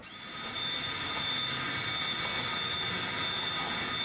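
Wire drive motor of a Yes Welder Flux 135 flux-core welder running at full wire feed speed, pushing 0.030 flux-core wire through the straightened gun lead. It is a steady whine that starts just after the beginning and grows slightly louder over the first second.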